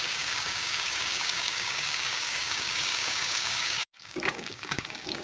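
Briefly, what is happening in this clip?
Small whole fish sizzling steadily as they fry in oil in a non-stick wok, with a spatula scraping and turning them.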